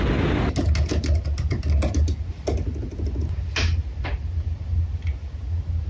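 Typing on a Mac laptop keyboard: rapid key clicks, dense for about three seconds and then thinning to a few scattered taps. It is preceded by under a second of steady rushing wind-and-rain noise.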